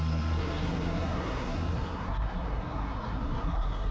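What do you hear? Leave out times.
Diesel engines of loaded logging trucks running as the trucks pass close by in turn, the rumble swelling and easing with each pass.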